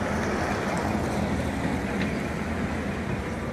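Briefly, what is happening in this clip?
City street ambience with steady road traffic, plus a couple of faint ticks.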